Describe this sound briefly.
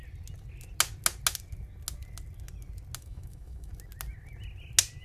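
Small birds twittering over a steady low rumble, with frequent sharp clicks scattered through.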